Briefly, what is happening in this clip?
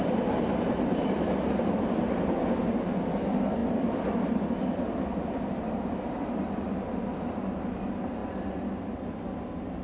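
Budapest M1 metro train pulling out of the station and running off into the tunnel: a steady rumble of wheels on rail, with a few faint high wheel squeals.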